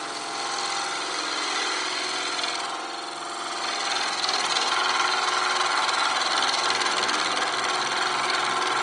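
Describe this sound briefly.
Wood lathe running with a steady motor whine while a gouge cuts the outside of a very dry elm bowl blank, the shavings hissing off the tool.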